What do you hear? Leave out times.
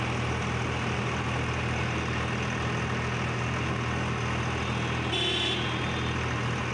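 Swaraj 735 XT tractor's three-cylinder diesel engine running steadily while pulling a trolley, heard from the driver's seat.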